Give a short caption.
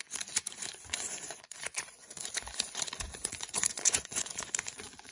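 A clear plastic packaging bag is crinkled and crackled by hand, with rapid fingernail taps and clicks on a small plastic device and a few soft thumps of handling.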